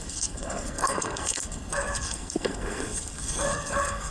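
A green grapevine shoot snapped off by hand at the base of its bud, heard as a few faint soft clicks, while an animal gives several faint short whining calls in the background.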